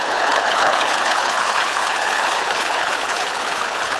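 Audience applauding steadily after a joke from the stage.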